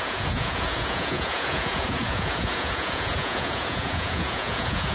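Aber Falls waterfall pouring down the rock face into its pool: a steady, unbroken rush of falling water. Low, irregular rumbles of wind buffet the microphone underneath it.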